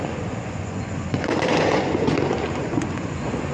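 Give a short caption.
Firecrackers and aerial fireworks bursting across the neighbourhood.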